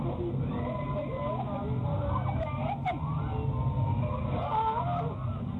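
Several people's high, wavering voices, squeals and shrieks that slide up and down in pitch, over a steady low hum, picked up by a security camera's microphone.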